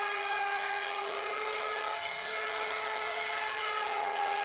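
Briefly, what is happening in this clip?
Table-mounted wood router spinning up and holding a steady high whine as a quarter-inch round-over bit cuts along the edges of a cherry block.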